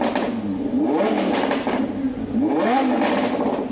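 Sports car engine idling and being blipped repeatedly, the exhaust note rising and falling about three times.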